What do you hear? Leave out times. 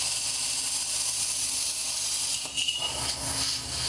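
Hand-held plasma cutter cutting shapes out of metal plate along templates: a loud, steady hiss of air and arc, broken by a few brief dips as the torch moves between cuts.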